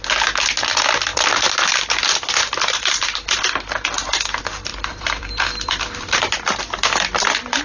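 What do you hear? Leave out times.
Clear plastic wrapping crinkling and crackling as it is handled, pulled and torn off a set of kitchen knives, in many quick crackles.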